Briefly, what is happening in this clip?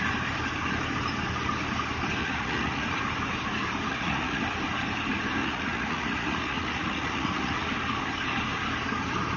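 Tractor engine and the belt-driven mustard threshing machine it powers, running steadily as dried mustard plants are fed in.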